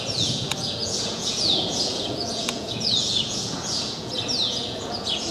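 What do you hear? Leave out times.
Small birds chirping.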